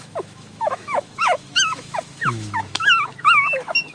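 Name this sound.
puppy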